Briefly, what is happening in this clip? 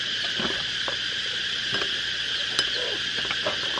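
Steady chorus of insects droning, like crickets or cicadas, with scattered light clicks and taps as chopsticks handle snail shells on a metal tray.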